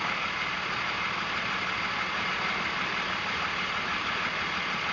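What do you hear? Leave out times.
A vehicle engine idling steadily.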